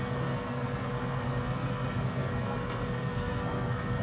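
Boom truck's engine running steadily as its crane lowers a lattice radio tower, with a steady hum above it and a single click about three seconds in.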